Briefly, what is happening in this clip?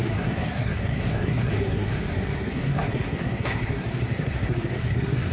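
An engine running steadily at idle, a low steady hum.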